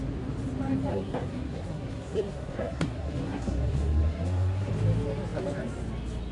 Bus leaving one of the most crowded bus stations in the city.